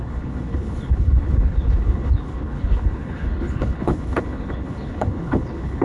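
Sharp little plastic clicks, about six in the second half, as the lever knob is pressed onto the Samsung electric fan's oscillator switch shaft. Faint bird chirps behind.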